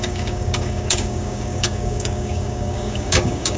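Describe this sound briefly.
Scattered sharp metallic clicks and taps, about half a dozen at uneven intervals, from the garbage disposal's sink mounting assembly being handled and fitted under a stainless steel sink, over a steady background hum.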